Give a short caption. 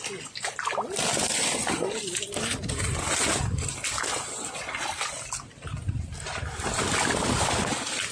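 Someone wading through shallow, muddy water, with irregular splashes and sloshes from each step.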